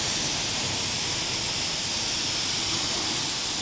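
Compressed-air paint spray gun hissing steadily as it sprays primer onto a car body panel.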